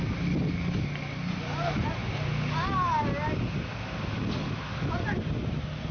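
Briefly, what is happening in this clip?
A steady low engine-like hum runs throughout.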